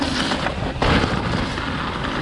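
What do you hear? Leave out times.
Mountain bike running down a rough, rocky dirt trail: tyres crunching over gravel and stones with constant rattling and knocking from the bike over the bumps, mixed with wind rushing over the camera microphone.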